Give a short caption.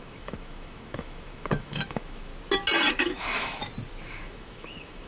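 Kitchenware clinking and knocking: scattered light clinks of glass, crockery and utensils while food is prepared at a stove.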